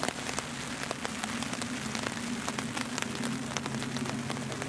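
Steady rain with many close drops pattering on an umbrella just above the microphone.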